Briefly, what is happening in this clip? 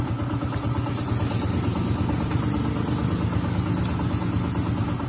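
Motorcycle engine idling steadily with a fast, even pulse.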